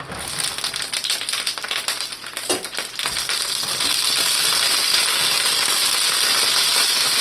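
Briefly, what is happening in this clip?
Dried anchovies being dry-stirred with a wooden spatula in a nonstick frying pan, making light scraping and irregular clicks and taps.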